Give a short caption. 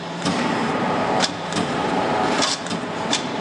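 Anyang 25-ton blacksmith hydraulic press working hot steel: its hydraulic unit runs with a steady hum whose tones come and go, over frequent sharp clicks and knocks at irregular intervals.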